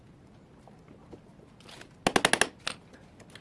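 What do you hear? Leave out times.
Scattered metallic clicks and knocks of tools and parts on a scooter engine mount.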